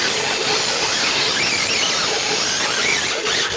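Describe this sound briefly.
Electric motor and gear train of a Losi RC rock crawler whining steadily as it crawls up rocks.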